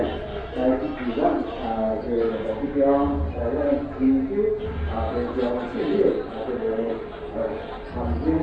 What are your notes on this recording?
At the temple, Traffic sound, Binaural recordings, Sony PCM D100+ Soundman OKM II